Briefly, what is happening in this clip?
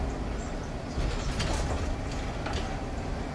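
Scania DC9 9.0-litre diesel of a Scania N94UD double-decker bus, heard from inside the lower deck as the bus is driven. The drone rises and falls in pitch.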